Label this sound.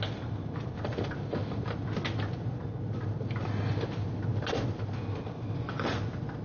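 handling noise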